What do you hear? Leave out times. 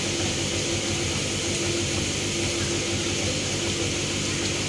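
Steady low mechanical hum, unchanging throughout, with a few faint soft clicks and taps on top.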